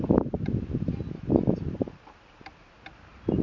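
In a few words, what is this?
wind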